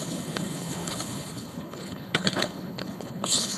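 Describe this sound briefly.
Skateboard wheels rolling on wet concrete, a steady grainy rumble.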